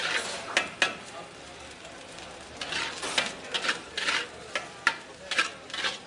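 Metal ladle scraping and knocking against a wok as egg fried rice is stirred and tossed, in quick, irregular strokes.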